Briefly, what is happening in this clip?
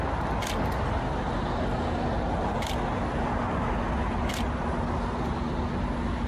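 Steady distant rumble of airport and road traffic across the airfield.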